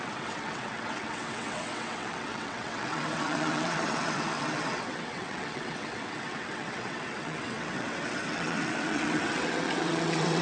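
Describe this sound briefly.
Vehicle engines running, with two swells of engine tone.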